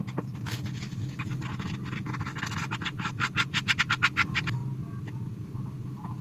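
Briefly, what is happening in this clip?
Hand working dye through a layer of shaving-cream foam: soft scratching and squishing.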